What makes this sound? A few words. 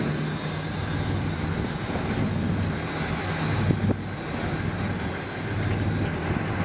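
boat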